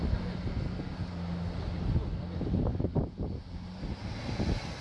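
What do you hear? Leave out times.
Jeep Wrangler Rubicon's engine working hard in low range as it crawls up a steep, muddy, rutted firebreak, its revs rising and falling repeatedly as the driver feeds throttle over the ruts. A couple of sharp knocks come from the chassis and suspension striking the ground along the way.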